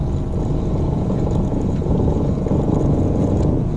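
Boat engine running steadily with a low, even rumble.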